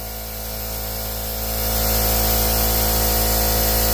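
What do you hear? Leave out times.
Small 4-gallon portable air compressor running steadily after cutting in, refilling its tank after the air ratchet drew it down.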